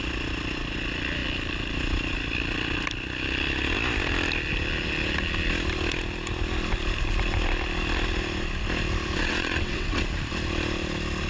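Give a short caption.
Motorcycle engine running continuously, its note dipping briefly a few times, with rattling and clatter over it.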